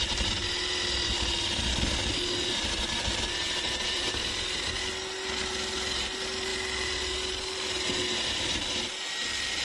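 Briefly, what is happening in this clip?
Cordless 18 V Black & Decker drill running steadily with a cleaning attachment against a cast-iron valve handwheel, scrubbing off rust.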